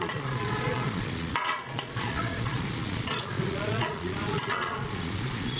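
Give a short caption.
Mutton chops frying and sizzling on a hot tawa under upturned steel bowls, with steam hissing out.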